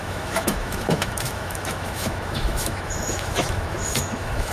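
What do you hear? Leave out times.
Sharp clicks and knocks from handling the seat of a Gravely riding mower, its engine off.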